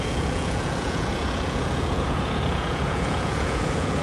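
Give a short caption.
Steady low rumble with a constant faint hum over a noisy wash: distant ship engines mixed with wind and water.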